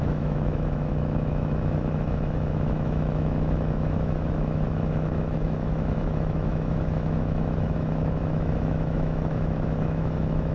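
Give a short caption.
Motorcycle engine running steadily at highway cruising speed, a constant low drone with steady wind and road noise over it.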